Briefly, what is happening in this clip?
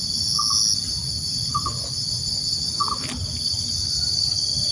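Steady, high-pitched chorus of insects, cricket- or cicada-like, droning without a break.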